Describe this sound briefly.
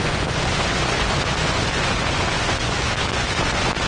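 Background hiss and crackle of an old film soundtrack, with scattered clicks and a steady low hum.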